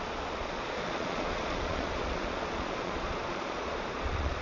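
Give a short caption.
Small sea waves washing onto a rocky shore: a steady rush of surf with no single breaking wave standing out.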